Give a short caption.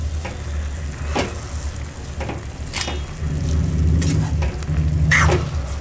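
Spatula stirring and scraping through grated carrots, sugar and milk in a metal kadhai, the wet mixture sizzling softly over the flame.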